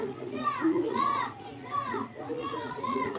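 Children's voices at play in the background, a run of high rising-and-falling calls about twice a second, over a steady low hum.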